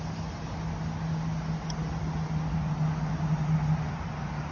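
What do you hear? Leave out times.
Steady hum of road traffic.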